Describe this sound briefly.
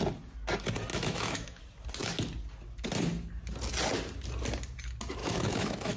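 Parcel being unpacked by hand: a plastic carrier bag crinkling, packing tape on a cardboard box being sliced with a box cutter and torn, and the cardboard flaps pulled open, with irregular rustles and sharp knocks throughout.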